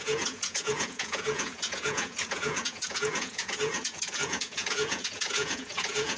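Old black single-cylinder horizontal diesel engine, a Ruston-type 'desi' engine, running steadily with a large flywheel. It gives an even beat of knocks, about three a second.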